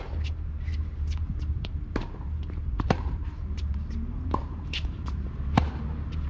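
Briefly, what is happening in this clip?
Tennis rally on a hard court: sharp cracks of racket strings hitting the ball and of the ball bouncing.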